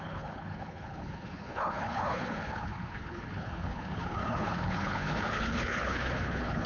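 A small car drives slowly past, its engine and tyre noise swelling to a peak about five to six seconds in and then fading away. A brief sudden knock sounds about one and a half seconds in.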